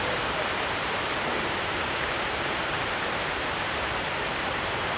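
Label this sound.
background noise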